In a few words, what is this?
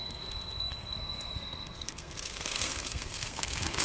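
footsteps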